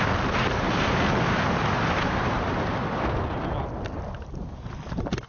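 Loud wind rushing over the camera microphone as a tandem skydiving pair come in to land, fading out after about three and a half seconds as they slow to a stop on the ground; a few sharp knocks near the end.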